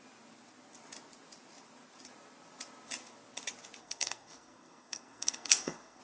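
Scissors snipping the edges off a small optical stamp plate: a series of irregular sharp cutting clicks beginning about a second in, the loudest snip near the end.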